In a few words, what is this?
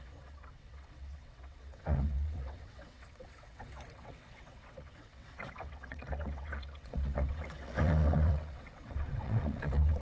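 wind and waves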